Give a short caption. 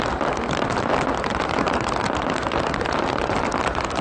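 Low-level fireworks going off in rapid succession: a dense, continuous crackle of many small overlapping pops and bangs, with no pause.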